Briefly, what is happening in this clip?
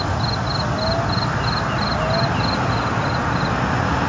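Rural outdoor ambience: a steady high-pitched insect drone.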